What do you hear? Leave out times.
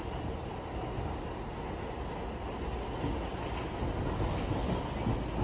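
Riding inside an R62A subway car on the 1 train: the steady rumble of the car running on the rails.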